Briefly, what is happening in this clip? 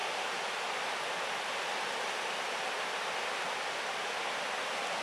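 Deschutes River rushing over a shallow, rocky riffle: a steady, even hiss of moving water.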